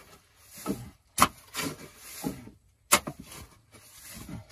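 Wooden timbers knocking and scraping as they are shifted by hand, with two sharp knocks about a second and a half and three seconds in, amid lighter scrapes and thuds.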